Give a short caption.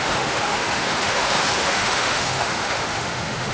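Steady rain falling.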